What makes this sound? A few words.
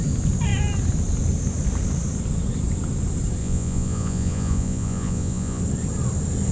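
cat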